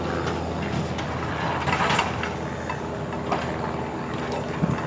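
Grapple truck's engine and hydraulic loader running steadily as the empty grapple swings, a steady hum with scattered light clicks. A louder low rumble comes in near the end.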